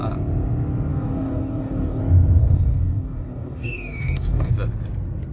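Lexus NX 300h hybrid's 2.5-litre four-cylinder petrol engine running as the car drives in Sport mode, with the electric-only mode dropped out. Inside the cabin it is heard as a steady engine drone over road rumble. A short high tone sounds about three and a half seconds in.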